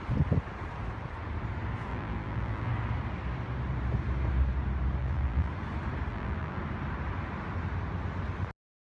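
Steady outdoor background noise, a low rumble under an even hiss, with a few brief thumps at the start; it cuts off abruptly to silence near the end.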